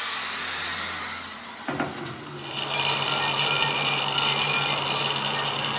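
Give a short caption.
A small high-speed grinding wheel grinds a steel splined gear shaft, its motor whining at a steady pitch. It is switched off and on several times, the whine falling away as it spins down each time.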